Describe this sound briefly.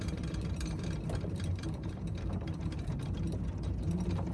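Charter boat's engine running steadily at idle, with occasional light clinks of anchor chain as it is hauled in by hand over the bow.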